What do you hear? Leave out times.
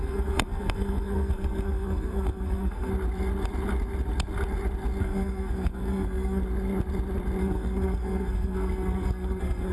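Wind noise on a GoPro's microphone during a bicycle ride, with a steady low hum and scattered small clicks and knocks from the moving bike.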